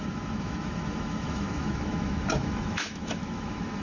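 Steady low rumbling background noise with a faint steady high tone, broken by three short sharp clicks a little past halfway.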